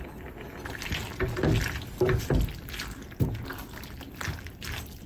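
Pasta being stirred and tossed through a thick, creamy white ragù sauce in a skillet: a few irregular wet squelches and slaps as the utensil folds it, the loudest between about one and three seconds in.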